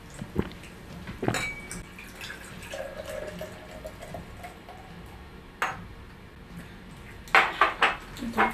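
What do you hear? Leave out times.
Tableware clinking: plates, glasses and glass bottles knocked and set down on the table in scattered sharp clinks.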